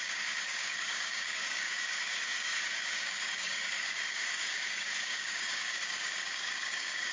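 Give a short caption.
A 2001 International 4900 drill truck and its drill rig running steadily, with a steady high whine over the engine.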